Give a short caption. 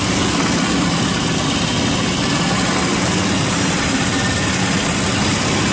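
Coil spring end grinding machine grinding the ends of steel suspension coil springs flat with an abrasive wheel: a steady, loud grinding hiss over a low machine hum.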